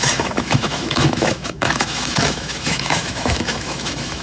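A shipping box and its packaging being handled and opened: light crinkling and rustling, with two sharp clicks or knocks, about a second in and again about two and a half seconds in.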